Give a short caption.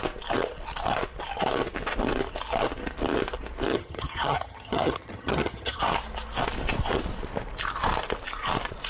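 A person biting and chewing clear hard ice, close to a clip-on microphone.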